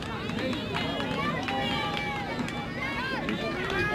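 Background crowd at a ballfield: many overlapping voices of spectators and players chattering and calling out at a distance, with a few faint clicks.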